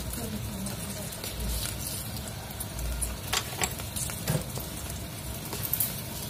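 Spiced sauce liquid faintly bubbling and sizzling in an aluminium wok, with a few light clicks of a spoon against the pan about halfway through.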